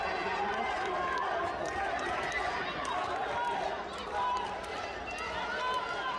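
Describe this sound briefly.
Indoor handball match in play: players' shoes squeaking on the court floor, with shouts and chatter from players and the small crowd.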